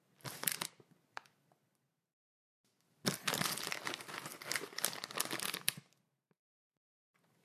Sound effects > Other
FOODEat Cinematis RandomFoleyVol2 CrunchyBites Food.Bag Bruschetta Rustle Several Freebie
This is one of the several freebie items of my Random Foley | Vol.2 | Crunchy Bites pack.